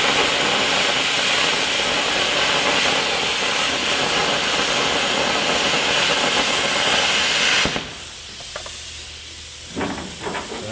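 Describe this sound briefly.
Hypertherm Powermax45 XP plasma torch cutting 3/8-inch metal plate.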